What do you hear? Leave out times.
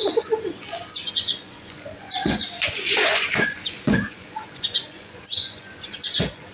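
Indian ringneck parakeet chirping.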